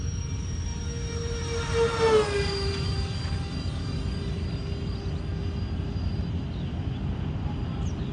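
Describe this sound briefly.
Twin 70 mm electric ducted fans of an FMS A-10 RC model jet whining in flight.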